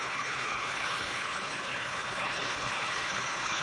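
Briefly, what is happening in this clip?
Model freight train running on layout track: the locomotives and a long string of cars rolling over the rails with a continuous mechanical hum and rail noise.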